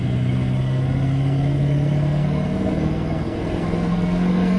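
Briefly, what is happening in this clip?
Ford 6.0 Powerstroke V8 turbodiesel pulling under throttle, heard inside the cab.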